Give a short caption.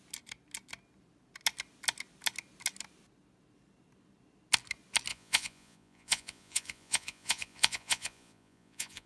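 Clicky mechanical keyboard switch, a vintage Cherry MX Pale Blue stem in a transparent Gateron housing with a 62 g spring, being typed on.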